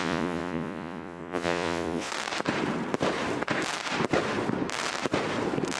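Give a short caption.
Thor Thrud 30 mm firework cake firing shots into the air.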